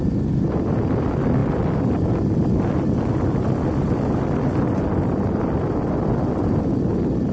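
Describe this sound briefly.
Wind rushing over the microphone of a moving vehicle, mixed with its travel noise: a loud, steady low rumble.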